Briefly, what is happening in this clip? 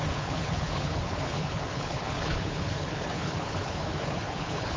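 Ocean surf rolling in and breaking onto rocks, a steady, continuous rush of water with a deep low rumble beneath it.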